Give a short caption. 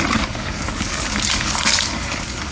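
Canyon Spectral CF mountain bike being ridden over a rough dirt trail: a steady rumble of tyres on the ground, broken by frequent sharp knocks and rattles as the bike crosses roots and rocks.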